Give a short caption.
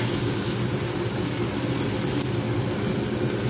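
A spatula stirring and scraping pasta around a nonstick frying pan.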